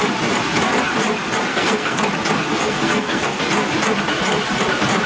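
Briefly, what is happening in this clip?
Milling machine's toothed disc cutter cutting a groove into a steel sword blade under liquid coolant: a steady cutting noise with a regular, rapid ticking from the cutter teeth biting the steel.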